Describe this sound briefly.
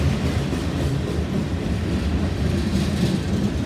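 CSX freight train's cars rolling past close by: a steady rumble of steel wheels on the rails with clickety-clack over the rail joints.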